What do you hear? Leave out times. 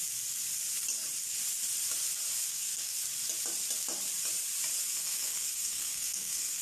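Sliced onions sizzling as they fry in a metal wok, with a steady hiss. A steel spatula stirs them, scraping and tapping against the pan in scattered short clicks.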